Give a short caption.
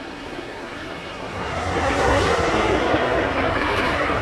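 Boeing 777-200ER airliner taxiing, its jet engines running with a steady rushing hum and a thin high whine.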